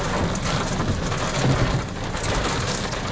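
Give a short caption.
Steady heavy rain and wind beating on a vehicle during a tornado-producing thunderstorm.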